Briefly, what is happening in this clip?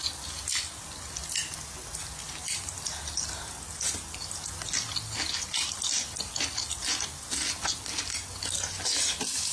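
Close-miked chewing and biting of soft braised eggplant, chicken and blistered green peppers, with many irregular sharp, wet mouth clicks throughout.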